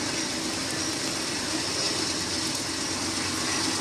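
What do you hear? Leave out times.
Diesel freight locomotive approaching, its engine running steadily and growing louder as it nears.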